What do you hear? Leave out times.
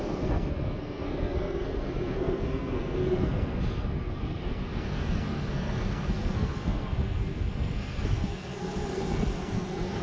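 Electric suburban train moving along a station platform.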